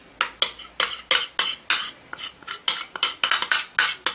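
A metal spoon clinking and scraping against a small bowl in a quick, irregular run of clicks as the activated yeast starter is scraped out into the dough bowl.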